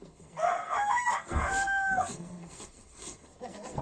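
A rooster crowing once, starting about half a second in and lasting around two seconds, ending on a held note.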